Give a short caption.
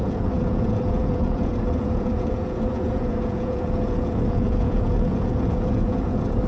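Electric bike's rear hub motor whining at one steady pitch over a rumble of wind and road noise.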